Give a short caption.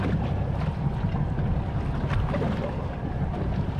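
Wind buffeting the microphone and water lapping against the hull of a drifting boat, a steady low rumble.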